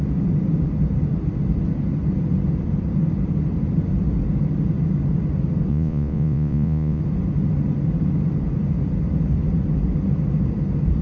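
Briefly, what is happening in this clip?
Airbus A320 taxiing, heard from inside the passenger cabin: a steady low rumble of the jet engines with faint steady tones above it.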